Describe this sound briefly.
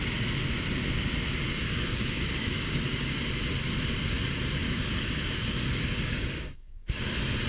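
Hot air balloon's propane burner firing.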